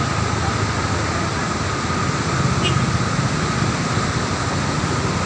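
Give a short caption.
Steady vehicle noise: a low rumble with hiss over it and a faint steady whine.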